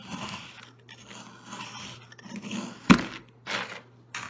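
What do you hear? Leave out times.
Metal screwdriver scraping, gouging and crunching into a crumbly dig-kit block in quick irregular strokes.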